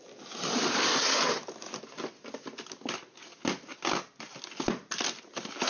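Close handling noise: a loud rustle for about a second near the start, then a scattering of sharp plastic clicks and taps as a clamshell VHS case is picked up, moved and opened.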